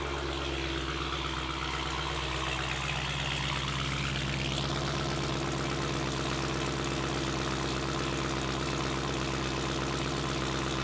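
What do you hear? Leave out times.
Straight-piped exhaust of a Dodge Challenger SRT Hellcat's supercharged 6.2-litre HEMI V8 idling steadily while the engine warms up from cold.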